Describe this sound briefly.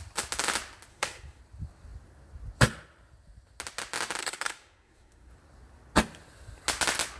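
Black Cat 10-shot Roman candle firing its shots one after another.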